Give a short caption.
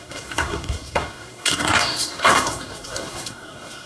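Black Labrador tussling with a man over a white packet: faint scuffling and rustling.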